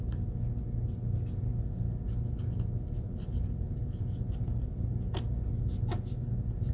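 Metal embossing stylus rubbing and scratching over aluminum duct tape stretched on raised sign letters, worked dry without oil so the ball tip drags on the tape. A few sharper clicks come in the last two seconds, all over a steady low hum.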